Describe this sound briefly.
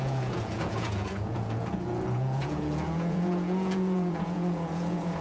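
Yugo rally car's four-cylinder engine heard from inside the cabin, revving hard and falling back with each gear change several times, with stones from the gravel track clattering against the car's underside.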